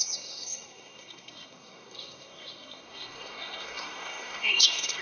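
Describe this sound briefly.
Songbirds singing faintly in a conifer forest: scattered high chirps.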